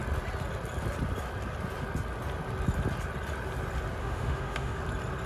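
Golf cart driving along a gravel road: a steady rumble of tyres, with wind on the microphone.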